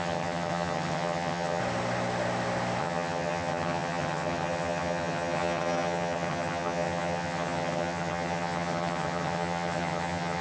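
Steady electric hum with an even hiss from an aquarium pump running.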